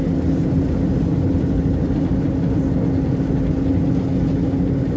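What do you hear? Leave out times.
Cabin of a ZiU-682G trolleybus on the move: a steady electric whine over a low rumble of the ride.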